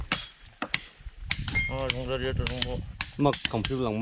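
Irregular sharp knocks and clicks, like hand tools striking during manual work, with a person's voice in between.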